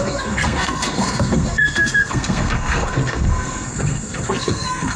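Deer hounds baying in the distance as they run a deer's scent, over a low rumble on the microphone. Short chirps come and go, and one brief higher call is the loudest moment about two seconds in.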